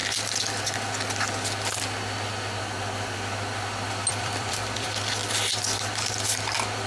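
Handling noise as glass ink bottles and small cardboard boxes are picked up and moved over crinkly plastic wrap: a few light clicks and crackles, the sharpest about one and a half seconds in and near the end, over a steady low hum.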